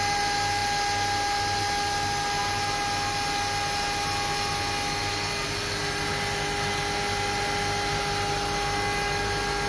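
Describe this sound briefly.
Haas Multigrind HT five-axis CNC tool grinding machine running: a steady high whine over a hum.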